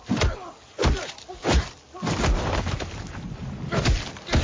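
Heavy punch impacts in a film fight: an armoured, gloved fist hitting a man about six times at uneven intervals, with a rougher scuffle of impacts a little after two seconds in.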